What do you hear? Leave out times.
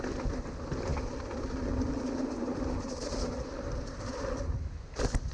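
Hardtail mountain bike descending a rough dirt trail at speed: tyres rolling and the frame and parts rattling over the bumps, with a steady low drone underneath.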